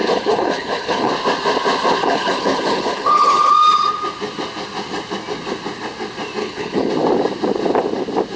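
Small saddle-tank steam locomotive running with a fast, even beat of exhaust chuffs. About three seconds in, its steam whistle gives one short high blast. The chuffing gets heavier near the end as the engine works harder.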